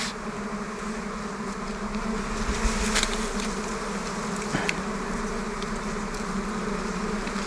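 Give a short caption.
A swarm of dwarf honey bees buzzing steadily around their exposed comb as it is disturbed. A few short sharp snips and rustles come from twigs being cut away with pruning shears.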